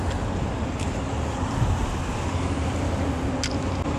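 Steady low outdoor background rumble with two faint clicks, one about a second in and one near the end.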